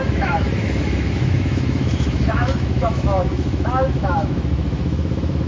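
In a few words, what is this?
monkey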